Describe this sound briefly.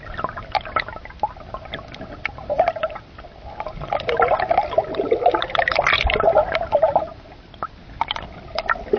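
Water gurgling and sloshing around a GoPro camera in its waterproof housing held under the surface, heard underwater.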